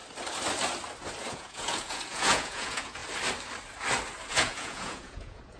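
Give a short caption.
Plastic bags rustling and crinkling in irregular bursts as they are handled.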